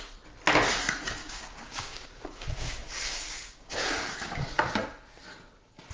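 Rolls of half-dollar coins being handled: paper rustling with soft knocks and scrapes, and a faint clink of coins now and then.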